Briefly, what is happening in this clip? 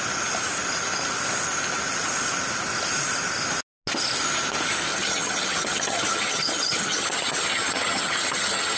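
Steady chorus of forest insects: several high, unbroken tones held over an even hiss.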